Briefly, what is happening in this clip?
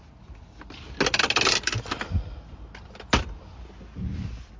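Plastic clicks, knocks and rattles of a car's dashboard compartments and glovebox being handled, opened and shut, with rustling between.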